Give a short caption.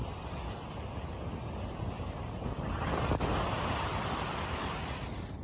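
Wind and road noise of a Jeep Renegade at highway speed, heard from inside the moving car.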